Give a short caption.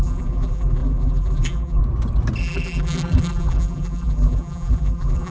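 Low, steady rumble of a Toyota 4Runner TRD Pro rolling slowly over a rough dirt trail, heard from inside the cabin. A few light clicks and rattles come through.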